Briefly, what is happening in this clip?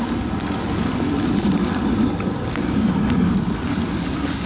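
Slow footsteps crunching and crackling through dry palm fronds and leaf litter, with scattered small snaps of twigs and debris.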